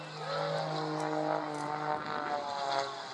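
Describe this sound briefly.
Pitts S2S aerobatic biplane's six-cylinder piston engine and propeller droning in flight.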